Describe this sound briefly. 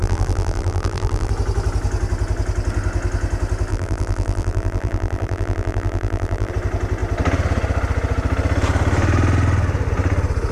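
Engine of an off-road trail vehicle under way, its pitch rising and falling with the throttle.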